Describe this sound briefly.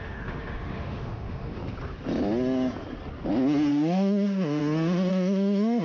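Motocross bike engine heard from the rider's helmet.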